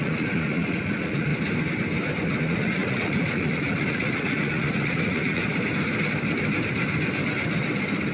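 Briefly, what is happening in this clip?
Combine harvester running steadily as it cuts ripe paddy: a continuous engine drone with a higher machinery hum over it.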